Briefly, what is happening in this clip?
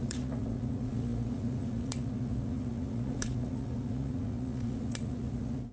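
About six light, irregularly spaced plastic clicks as an LC Uniboot fibre-optic connector is pulled out of a duplex LC adapter and pushed back in, over a steady low hum.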